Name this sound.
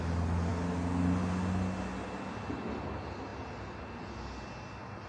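vehicle engine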